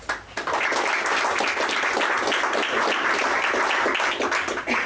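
Audience applauding: a few scattered claps that build within the first second into steady applause, which stops near the end.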